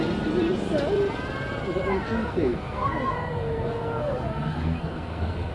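Indistinct chatter of several people's voices with no clear words, and a low steady hum that comes in near the end.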